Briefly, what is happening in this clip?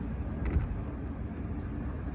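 Nankai Koya Line electric train running on the rails, heard from just behind the driver's cab.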